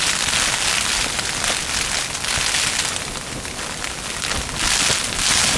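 Wind rumbling on the microphone with a fine crackling patter over it, louder near the end.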